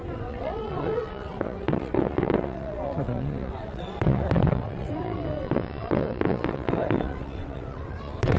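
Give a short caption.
Aerial fireworks bursting in a display.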